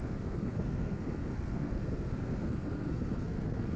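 A car's engine idling, heard from inside the cabin as a steady low rumble.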